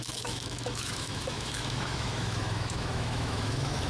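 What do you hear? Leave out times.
Small motorcycle engine idling with a steady low hum that grows louder, with scattered light clicks and clinks.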